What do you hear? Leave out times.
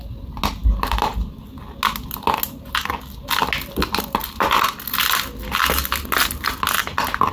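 Close-up crunching of dry clay chunks being bitten and chewed.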